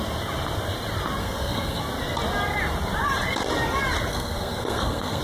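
Tennis racket strings hitting the ball in a rally: two sharp hits a little over a second apart, starting a little past halfway, the first the louder.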